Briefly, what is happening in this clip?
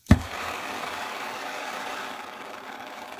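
Gas torch being lit: a few quick igniter clicks.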